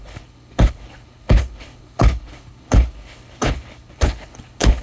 Sound effects > Human sounds and actions
footsteps indoor
walking inside thether room
floor, footsteps, rug, walking